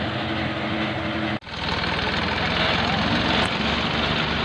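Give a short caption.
Massey Ferguson 9500 tractor engine driving a clay-mixing machine.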